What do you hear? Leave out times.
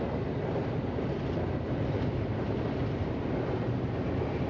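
Double-stack intermodal container well cars of a freight train rolling past, a steady loud noise of steel wheels running on the rails.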